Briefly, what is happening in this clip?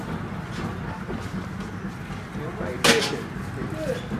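Four sharp knocks or bangs over a steady background hubbub with faint voices.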